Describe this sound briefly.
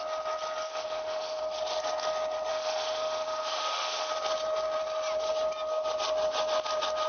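Hazelnut threshing machine running steadily with a constant high whine, over a dense rattle of hazelnuts pouring out of its outlet pipe onto the pile.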